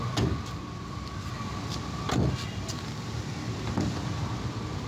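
A Daihatsu Mira's front door shut with a thump about two seconds in, between two lighter clicks of door and latch handling, one just before and one near the end. A faint steady tone sits under the first half.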